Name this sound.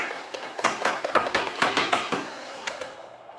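toy blaster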